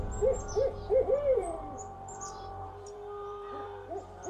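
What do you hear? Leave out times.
Owl hooting in two runs of about five short hoots each, the last hoot of each run drawn out and falling in pitch. Each run opens with a low rumbling whoosh, over a steady eerie drone.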